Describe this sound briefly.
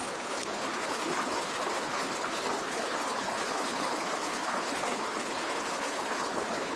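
Shallow rocky creek rushing and gurgling over riffles, a steady water noise.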